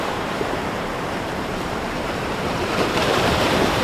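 Ocean surf breaking and washing over shore rocks: a steady rush of water that swells a little about three seconds in.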